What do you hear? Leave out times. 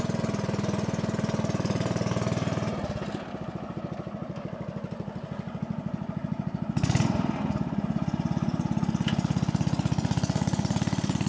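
Engine of a homemade mini tractor running steadily as the tractor drives with its rear leveling blade down.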